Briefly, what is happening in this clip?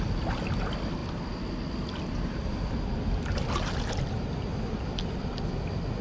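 A person wading through a shallow, rocky river: water sloshing and trickling around the legs over a steady low rumble, with a few short splashes as the feet and grabber tool move through the water.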